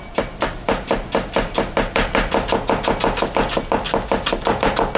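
Kitchen knife finely slicing myoga into thin strips on a cutting board: quick, even taps of the blade on the board, about six a second.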